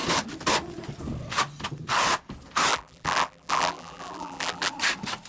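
Notched trowel scraping through tile adhesive in quick strokes, two or three a second, combing it across the back of a large ceramic tile. The strokes turn weaker and sparser about three and a half seconds in.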